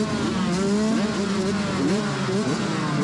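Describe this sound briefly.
A line of motocross bikes, including a Yamaha YZ125 two-stroke, revving on the starting line.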